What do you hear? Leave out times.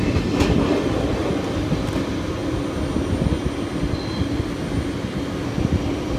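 Swiss SBB passenger coaches rolling past on the platform track, their wheels clicking over the rail joints with brief, faint squeals over a steady rumble.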